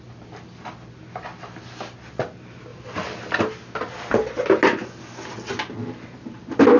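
Cardboard gift box and cotton drawstring dust bag being handled: scattered rustles and soft knocks as the bag is lifted out of the box and the box is set aside, with the loudest short rustle near the end.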